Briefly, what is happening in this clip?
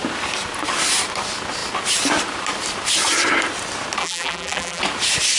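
Plastic pipes being handled, a black poly pipe in a flared PVC pipe end: irregular short rustles and scrapes.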